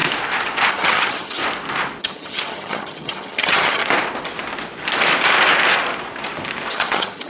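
Large paper plan sheets rustling and crinkling as they are lifted, folded and shuffled, in uneven swells, with a few sharper snaps of the paper.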